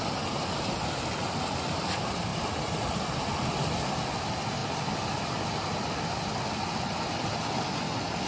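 Steady rushing of water flowing through a concrete fish-hatchery raceway, an even noise with a low rumble.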